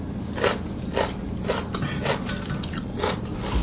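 A person chewing a mouthful of seasoned, blanched minari (Korean water dropwort) namul, with short chewing sounds about twice a second.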